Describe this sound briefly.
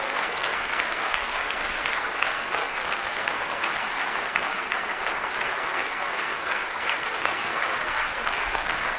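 Theatre audience applauding steadily.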